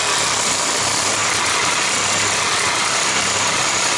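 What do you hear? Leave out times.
Cordless reciprocating saw running and cutting through a battery charger's copper-wound core.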